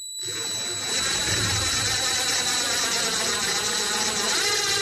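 Power drill running steadily with a high motor whine, drilling a hole into the drywall through a long bit extension. Near the end the pitch bends up and back down.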